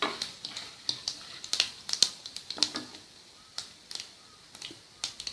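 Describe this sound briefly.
Mustard seeds and dal spluttering in hot oil for a tempering.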